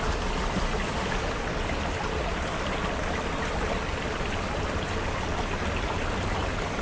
small stream sound track
ambient recording of a small stream in Auckland New Zealand part 1 - this is within earshot of a road though mostly usable
brook, creek, river, small, stream, water